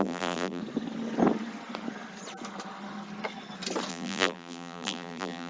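Sharp clicks and knocks of a wooden wardrobe's metal latch and door being opened, the loudest a little past the middle, with small rattles of things on the shelves. A low steady hum runs underneath.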